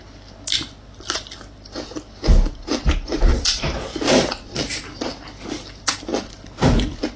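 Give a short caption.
Close-up chewing and crunching of raw cucumber and lettuce eaten with a Lao eggplant and canned-fish dip: many short crisp crunches.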